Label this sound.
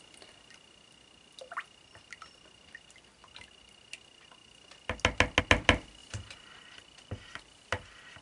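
stick blender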